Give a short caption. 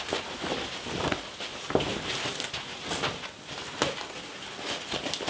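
Cloth rustling as a coat is swung over a chair and its fabric tugged and smoothed by hand, with scattered soft ticks.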